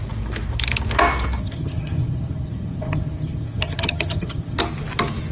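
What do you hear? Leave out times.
Torque wrench with a 19 mm socket ratcheting as it tightens the S2000 crank bolt: scattered sharp clicks, three of them much louder than the rest, over a steady low hum.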